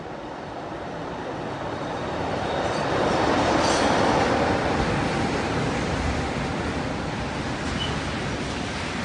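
Electric locomotives hauling a freight train of tank wagons pass close by, the rolling noise swelling to its loudest about three and a half seconds in. It then carries on as a steady rumble and clatter of the tank wagons' wheels on the rails.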